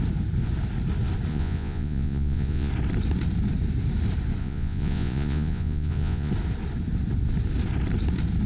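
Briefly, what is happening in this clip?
Wind buffeting a GoPro HERO5's microphone during a fast downhill ski run: a loud, steady rumble and rush.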